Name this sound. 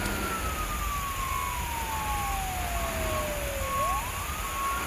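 siren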